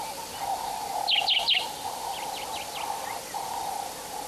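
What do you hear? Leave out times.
Wild birds calling.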